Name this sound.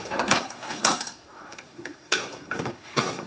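metal parts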